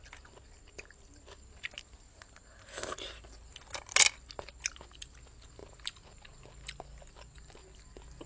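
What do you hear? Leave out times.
Mouth sounds of eating a spicy Thai seafood salad of cockles, shrimp and crab.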